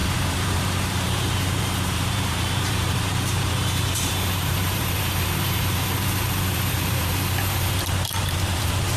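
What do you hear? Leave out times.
Steady low hum.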